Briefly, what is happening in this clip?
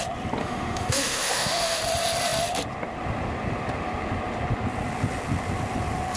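Wood lathe running with a steady hum while a hand-held gouge cuts the outside of a spinning segmented bowl blank, a continuous coarse scraping and shaving of wood.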